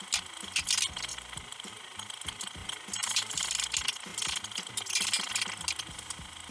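Knocks and rattles of metal parts and hand tools being handled during trailer assembly: one sharp knock about a third of a second in, then scattered clatter and short scraping noises.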